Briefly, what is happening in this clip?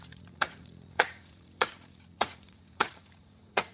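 Dry firewood being chopped into lengths.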